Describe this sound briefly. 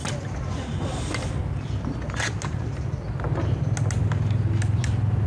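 Knife cutting pieces off a carrot held in the hand: scattered sharp clicks and snaps at an uneven pace.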